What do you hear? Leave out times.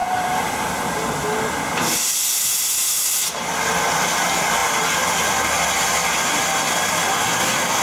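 Hudswell Clarke 0-6-0T steam tank locomotive.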